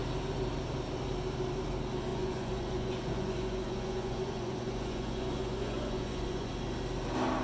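Steady mechanical hum of a FIRST LC-185VS vertical milling machine running, its 3 hp spindle motor and drive giving a constant tone over an even noise. A brief louder sound cuts in near the end.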